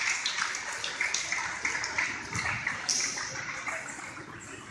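Gymnasium crowd cheering and clapping at the end of a basketball game, with scattered sharp claps, the noise gradually dying down.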